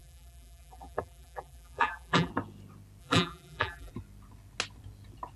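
Metal parts of a vintage Mitsubishi hand-cranked pencil sharpener clicking and knocking as the helical cutter assembly is pushed into the housing and seated: about a dozen irregular clicks, the loudest around the middle.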